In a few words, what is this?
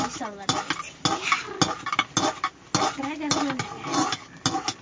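ladle stirring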